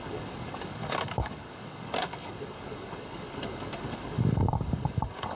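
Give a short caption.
Irregular clicks and a few short low thumps as the ignition of a 2012 Chevrolet Impala is tried with a jump box attached. The engine does not start or run, a no-start fault.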